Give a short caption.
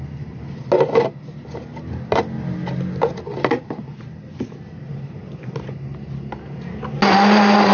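A few sharp clicks and knocks.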